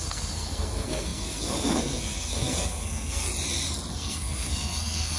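Garden hose spraying water onto a car's bodywork, a steady hiss.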